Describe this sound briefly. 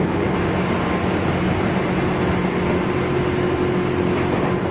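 Running noise inside the motor car of a JNR 201 series armature-chopper-controlled electric train: steady humming tones over the rumble of wheels on rail, with a few rail-joint clicks.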